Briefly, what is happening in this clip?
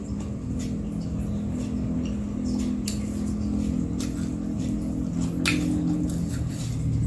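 Close-up mouth sounds of someone eating crispy fried snacks.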